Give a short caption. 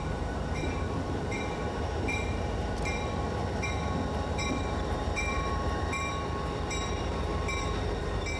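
Diesel freight locomotives drawing near and passing close by: their low engine rumble grows steadily louder.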